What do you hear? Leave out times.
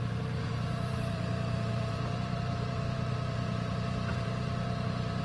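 The Dodge Ram 5500's 6.7-litre inline-six turbo diesel idling steadily.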